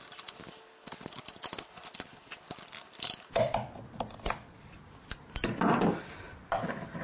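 Hand tools and metal parts of an NP246 transfer case clicking and clanking as a part is worked loose, with a few louder knocks between about three and a half and six seconds in.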